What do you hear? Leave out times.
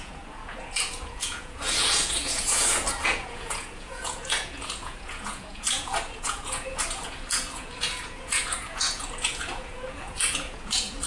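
Close-up eating sounds: irregular wet, sticky clicks and squishes as fingers pick apart chicken in yellow soup and fufu, mixed with chewing.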